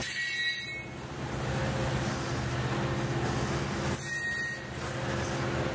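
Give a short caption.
Freight train passing at close range.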